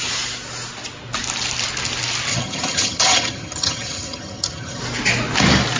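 Soft rustling and handling noises, with one sharp knock a little after five seconds in.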